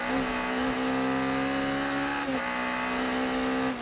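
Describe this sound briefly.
BMW M3 rally car engine running hard at high revs, heard from inside the cabin. Its pitch climbs through each gear and drops sharply at every shift, with a few dips where the car slows for corners.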